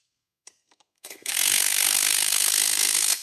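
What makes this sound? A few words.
impact driver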